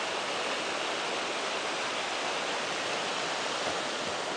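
Steady rushing noise of moving water, even and unbroken, with no surges or pauses.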